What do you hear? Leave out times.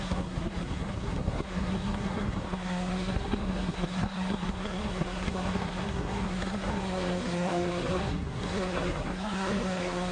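Steady hum of a hovering multirotor drone's motors and propellers, its pitch wavering slightly, with wind rushing over the microphone.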